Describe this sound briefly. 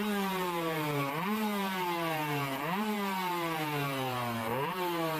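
Suzuki Satria two-stroke engine, bored out to 133cc with a custom 8-port block, revved over and over with an aftermarket silencer.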